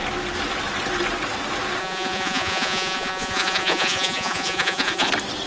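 Water poured from a metal measuring cup into a pot of spiced chicken pieces, splashing and trickling for about two seconds a little past the middle.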